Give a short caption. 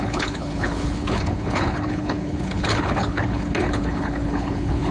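Rear-loader garbage truck running with a steady hum while trash is loaded into its hopper: repeated bangs and knocks from carts and bags.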